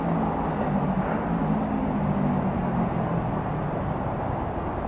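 Tokyo Waterfront Area Rapid Transit 70-000 series electric train running at the platform: a steady, loud rumble of wheels and traction equipment, with a low hum that fades away about three seconds in.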